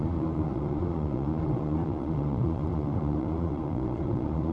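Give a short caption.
Steady drone of jet engines and airflow heard inside the cabin of a Boeing 737-800 airliner, with a constant low hum.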